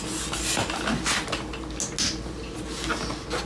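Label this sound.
air pump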